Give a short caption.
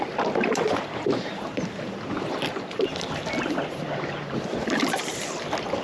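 Scattered clicks and light knocks of a spinning rod and reel being handled on a fishing boat's deck, over a low haze of wind and water.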